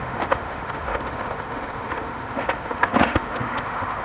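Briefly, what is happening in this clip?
Small metallic clicks and taps from a hex screwdriver, screws and a metal bracket rod being handled while a carbon-fibre monitor bracket is fitted to a radio-control transmitter.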